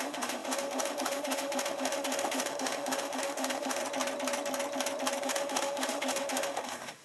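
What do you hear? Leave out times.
Bernina sewing machine free-motion stitching lace onto fabric at speed: a steady motor whine under rapid needle clatter.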